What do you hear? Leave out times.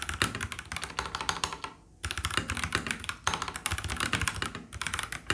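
Fast continuous typing on an FL-Esports FL980 CP mechanical keyboard fitted with stock Kailh Box Red linear switches: a dense run of key presses with a few brief pauses.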